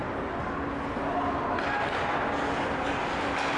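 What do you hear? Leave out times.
Ice hockey play in a large indoor rink: skates scraping across the ice.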